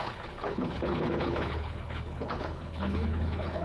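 Whiteboard eraser wiping writing off a whiteboard: faint, uneven rubbing strokes. A low steady hum comes in about half a second in.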